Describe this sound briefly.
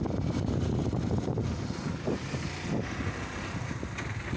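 Motorcycle engine running while the bike is ridden along a road, a steady rumble heard from on the motorcycle.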